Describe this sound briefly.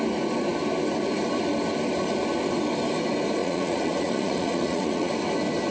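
Propane burner of a gas forge running with a steady, loud roar of flame.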